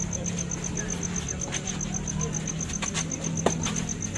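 Crickets chirping in a steady, fast high pulse, with a single sharp pop of a tennis ball struck by a racket about three and a half seconds in. A couple of fainter clicks come just before the pop.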